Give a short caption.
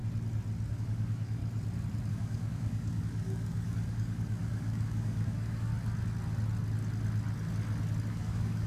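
Aircraft engine running steadily.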